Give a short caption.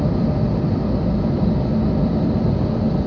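Steady cabin noise of an Airbus A321 as it moves back from the gate: a low rumble with a constant whine over it.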